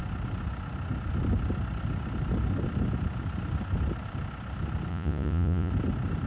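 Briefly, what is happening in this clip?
Kubota M108S tractor's diesel engine running under load while towing a two-wheel tractor and loaded trailer out of deep mud.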